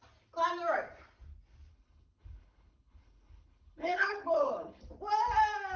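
A woman's voice calling out three drawn-out words, about half a second in and twice near the end, with low dull thuds of feet landing on a wooden floor underneath.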